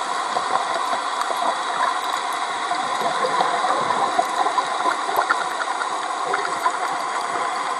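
Underwater ambience heard through a camera housing: a steady hiss with fine crackling, and bubbling from a diver breathing out with his closed-circuit rebreather taken off.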